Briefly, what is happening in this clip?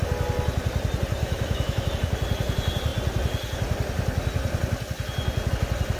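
A motorcycle engine running in stopped city traffic, with other vehicles honking.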